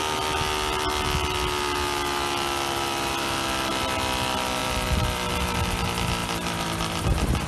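Homemade coaxial helicopter's engine, fitted with tuned exhausts, running hard with its note slowly falling in pitch while both rotors spin. Near the end a heavier, gusty low rumble joins in.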